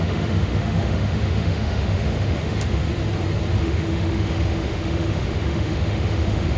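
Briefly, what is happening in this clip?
Combine harvester running while harvesting corn, heard from inside the cab: a steady low drone with a constant hum above it.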